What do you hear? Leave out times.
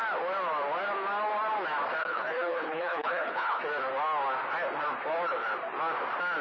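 CB radio receiving channel 28 skip: several distant voices talking over one another through the static, too garbled to make out.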